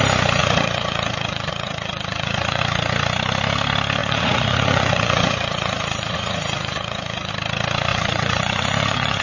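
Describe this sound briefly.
Small electric gear motor of a homemade toy tractor running steadily as it drives through loose soil, towing a loaded trolley.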